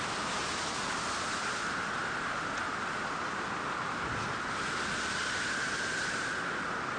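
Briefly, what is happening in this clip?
A ship in a storm: a steady rush of wind and heavy seas.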